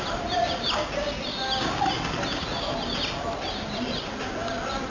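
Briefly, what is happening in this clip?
Small birds chirping over and over, in quick high chirps, with some wing flapping from the young fighting cockerels.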